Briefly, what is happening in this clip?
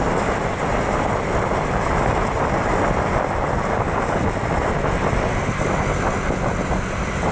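Wind buffeting the microphone over the steady running and road noise of a vehicle driving along.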